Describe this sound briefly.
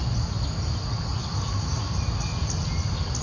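Steady high-pitched insect drone, with short high chirps scattered throughout and a low rumble underneath.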